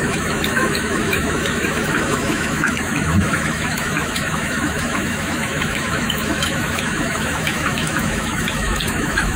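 Young puppies suckling at their mother: faint, irregular small clicks and smacks of nursing over a quiet background hiss.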